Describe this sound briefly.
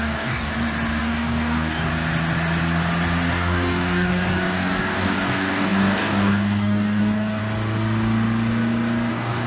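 Car engines running, their pitch shifting and rising slowly in places.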